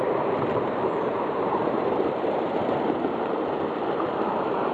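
A 7.5 inch gauge ride-on miniature train running along its track: a steady noise of the train and its wheels on the rails.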